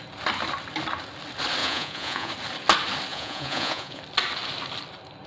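Clear plastic bag crinkling and rustling as it is handled, with the shards of a broken piggy bank inside; a sharp click about two and a half seconds in and another about a second and a half later.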